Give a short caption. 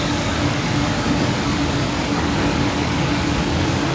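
Aschersleben SZ 2000x1500x9000 guideway grinding machine running: a steady mechanical hum with an even hiss.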